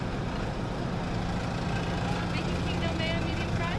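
Car engine running at low revs, a steady low hum heard from inside the cabin.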